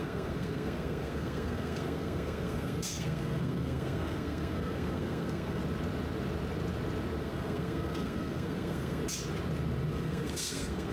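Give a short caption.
Running noise of an SNCF BB 27300 electric locomotive at speed, heard inside its cab: a steady rumble from wheels and running gear with a faint, steady high whine. There are a few short sharp clicks.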